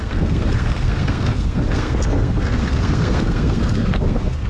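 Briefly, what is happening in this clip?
Wind buffeting an action camera's microphone on a fast mountain-bike descent, mixed with tyre noise on the dirt trail and many short knocks and rattles of the bike over bumps.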